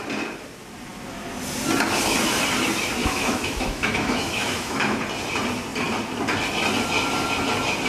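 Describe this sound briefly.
Chopped onions sizzling in hot oil in a metal frying pan, with a steel ladle scraping and clanking against the pan as they are stirred and tossed. The sizzle and clatter ease off briefly a few times.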